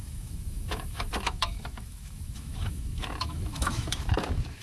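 Clicks, knocks and rattles of a bow-mount trolling motor's mount and shaft being worked by hand as its freshly retied pull cord is tested, over a steady low rumble.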